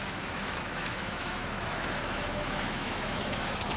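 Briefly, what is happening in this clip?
Steady background hiss of outdoor ambience, even throughout, with no distinct events.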